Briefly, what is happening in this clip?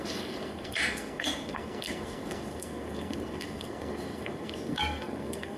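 Close-up mouth sounds of eating braised pig feet: chewing and lip smacks, an irregular run of short sharp clicks with pauses between.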